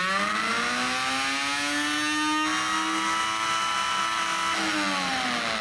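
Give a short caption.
Small electric motor spinning with a pencil tip pressed against its ribbed metal drum, giving a buzzing tone that rises and falls in pitch like a motorcycle engine revving. It makes one long climb, drops.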